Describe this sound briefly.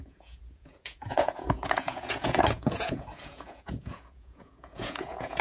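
Cardboard box and paper cards being handled.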